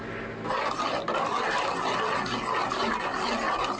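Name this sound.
stirring spatula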